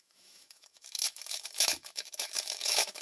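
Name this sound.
card pack wrapper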